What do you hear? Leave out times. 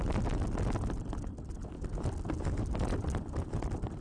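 Wind buffeting the microphone of a camera on a mountain bike riding fast along a bumpy dirt singletrack, with tyre rumble and rattling over the bumps.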